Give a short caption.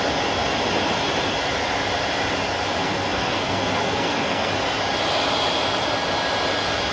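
Panasonic hair dryer running steadily: an even rush of blown air with a faint steady whine from its motor, the rush changing a little a few times as the dryer is moved around the head.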